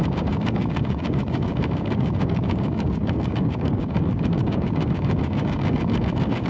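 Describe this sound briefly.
Air rushing over the microphone of a weather-balloon payload camera in flight, with a fast, even rattling clatter from the payload running through it.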